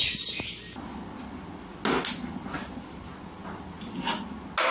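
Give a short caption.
A handful of sharp clicks and taps, scattered irregularly against a quiet room.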